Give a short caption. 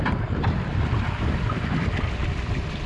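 Wheeled excavator's diesel engine running with a steady low rumble as it digs, with wind on the microphone.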